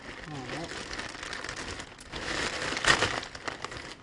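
Thin plastic bag crinkling and rustling as hands open it and rummage inside, loudest around three seconds in.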